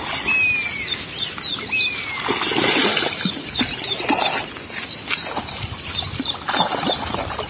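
Birds calling: two short whistles falling in pitch in the first couple of seconds, with scattered chirps throughout and a few soft clicks.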